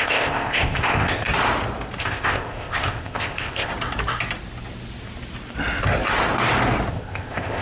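Steel roller chain of a chain-drive garage door opener clinking and scraping against the opener's metal chassis and sprocket as it is pulled back and seated by hand. There are irregular clicks, thickest in the first few seconds, then a louder scrape about six seconds in.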